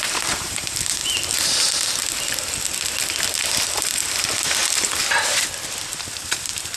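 Wood campfire crackling with frequent irregular sharp pops, under the hiss of eggs and bacon frying in a pan on a grill over the flames; the hiss fades about five and a half seconds in while the pops go on.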